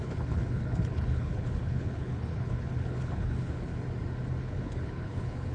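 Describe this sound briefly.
Engine and road noise of a car driving slowly, heard from inside the cabin: a steady low rumble.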